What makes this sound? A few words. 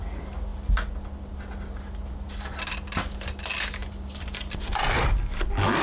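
power tool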